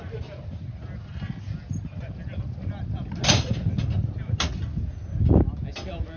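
Ball hockey play: two sharp cracks about a second apart, sticks and ball striking, then a dull thump near the end, over a constant low rumble.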